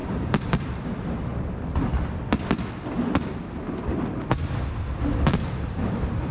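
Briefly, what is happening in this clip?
Aerial firework shells bursting in quick succession, each a sharp bang, over a continuous low rumble of launches and distant detonations.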